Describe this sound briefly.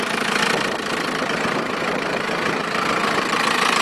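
Diesel engine of a JCB 3CX backhoe loader idling steadily, heard close up at the open engine compartment.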